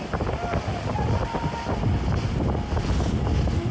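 Wind buffeting the microphone aboard a fast-running motorboat, mixed with the rush of its wake over choppy sea. The noise is loud and rough throughout.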